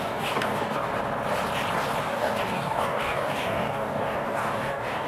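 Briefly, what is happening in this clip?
Fire apparatus engine and pump running steadily at speed, with the rushing of a hose stream on a burning car and faint voices under it.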